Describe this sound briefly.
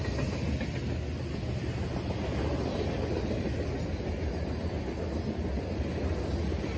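Freight cars rolling past close by on steel wheels: a steady heavy rumble and clatter from the rails.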